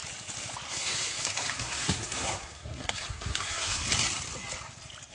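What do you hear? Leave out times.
Muddy water splashing and trickling with wet squelches and rustling as water hyacinth clumps are pulled up by hand, over a low wind rumble on the microphone.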